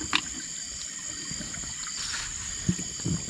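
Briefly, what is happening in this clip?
Water sloshing and splashing at scattered moments, as from wading through a shallow muddy wallow, over a steady high chirring of night insects.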